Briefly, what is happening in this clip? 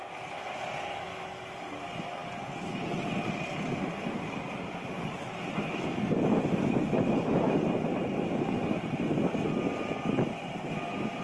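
Heavy construction machinery running steadily: the diesel-driven drilling rigs of a ground-improvement site.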